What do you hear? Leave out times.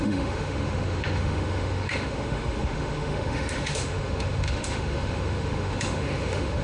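Hand ratchet clicking in short, irregular spells as the Allen-head bolts on a Harley-Davidson Shovelhead's primary cover are tightened down snug.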